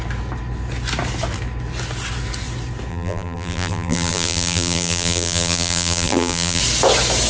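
Kitchen faucet turned on about halfway through, water running into the sink with a steady hiss. About two seconds later there is a sharp knock, with a couple of lighter knocks after it. Before the water, only a few faint clicks of handling at the counter.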